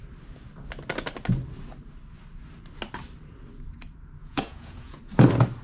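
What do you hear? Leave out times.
Scattered clicks, rustles and clatters of plastic toys being handled and sorted out of a cardboard box.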